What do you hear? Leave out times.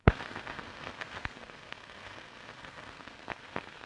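Crackle and scattered pops of an old 1930s optical film soundtrack.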